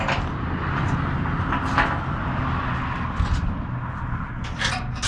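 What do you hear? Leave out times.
Sheet-metal side panels of a pickup truck's cargo rack being swung open and handled, giving several metallic clanks and knocks.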